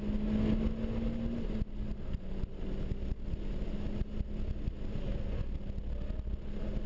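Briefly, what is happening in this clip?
Renaultsport Clio Cup 200's 2.0-litre four-cylinder engine heard from inside the cabin, running hard at high revs over steady road and wind noise.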